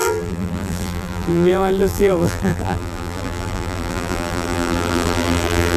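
A truck horn blasts right at the start, then the engine and road noise run on under it. A short voice-like sound comes about two seconds in, and the low engine rumble swells near the end as the truck picks up speed.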